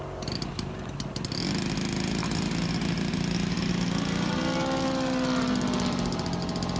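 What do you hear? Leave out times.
Engine and propeller of a Seagull Extra 300 radio-controlled model plane in flight.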